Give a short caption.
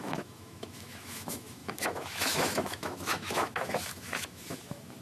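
Handling noise from a camera being picked up and moved.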